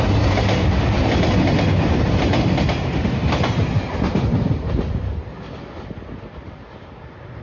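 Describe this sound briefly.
A three-car JR Shikoku 2700 series diesel express train passing close by: a loud low engine drone with the wheels clacking rhythmically over the rail joints.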